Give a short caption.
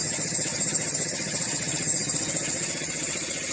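Pump engine running steadily with a fast knocking beat, dewatering the pond.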